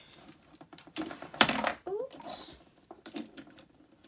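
Makeup containers being handled: a run of light plastic clicks and clatter as products are picked up and set down, with one louder knock about one and a half seconds in.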